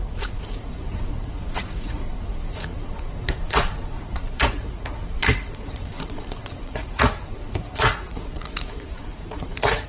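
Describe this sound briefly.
Clear glitter slime being squeezed and pressed by hand, with sharp pops and clicks as air pockets in it burst.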